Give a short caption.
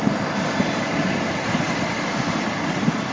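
Tractor-drawn Grimme potato harvester running in the field.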